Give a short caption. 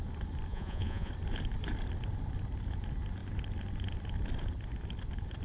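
Motorcycle riding along a country lane, heard from on the bike: steady engine and riding noise under a heavy low rumble.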